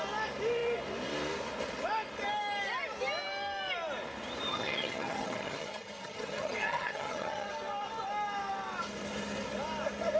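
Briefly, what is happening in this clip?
Several hard-enduro dirt bike engines running at once, holding steady revs as the bikes are pushed and hauled up a steep slope.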